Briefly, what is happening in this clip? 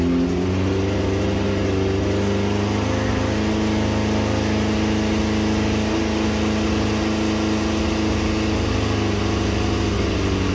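Kawasaki 400cc four-cylinder engine in a quad bike, running on its first start after an engine swap.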